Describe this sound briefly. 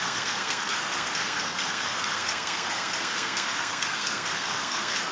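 Power looms running in a weaving shed: a dense, steady clatter of many rapid mechanical ticks that blurs into one continuous noise.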